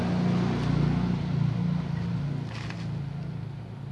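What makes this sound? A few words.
vehicle engine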